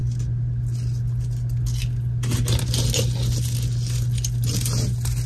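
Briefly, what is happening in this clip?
Soft clicking and rustling of jewelry being handled: metal chains and glass beads lightly clinking and dragging over a cloth as a tangled necklace is pulled from a pile.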